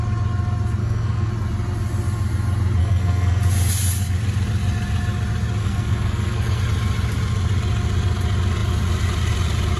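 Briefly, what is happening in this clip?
Freight cars rolling past with their wheels clattering over the rail joints. After a cut, the loud, steady low drone of approaching BNSF GE diesel locomotives, an ES44C4, an ES44DC and a C44-9W, with their engines running.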